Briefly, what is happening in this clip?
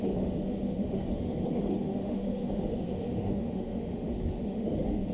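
Diesel railcar running at speed, heard from inside the passenger cabin: a steady low rumble of engine and wheels on rail.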